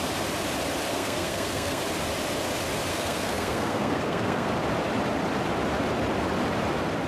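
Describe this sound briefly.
Waterfall water falling and rushing, a steady, dense noise.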